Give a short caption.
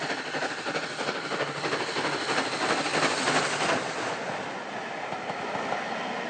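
Small steam locomotives hauling passenger coaches past at close range, the wheels clacking over the rail joints.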